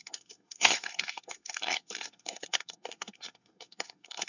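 Foil trading-card pack wrapper crinkling and crackling in the hands as it is torn open, in quick irregular bursts.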